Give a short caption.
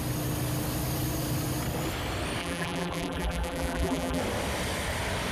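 Two turbocharged pro street diesel drag pickups at the starting line, engines roaring under load with high turbocharger whistles climbing in pitch.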